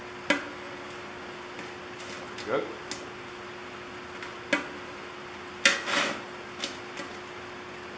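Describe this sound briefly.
A multi-tool blade punching and prying slots into the tinplate lid of a coffee can: irregular sharp metallic clicks and scrapes, scattered throughout, over a steady low hum.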